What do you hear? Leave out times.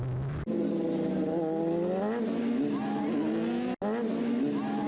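Racing sport motorcycles' engines at high revs, pitch climbing through the gears and dropping as the bikes brake and pass, in a string of separate passes cut one after another.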